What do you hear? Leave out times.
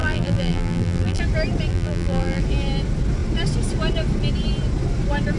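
Steady road and engine rumble inside a moving car's cabin.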